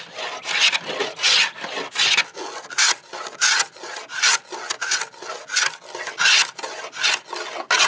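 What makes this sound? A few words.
scraper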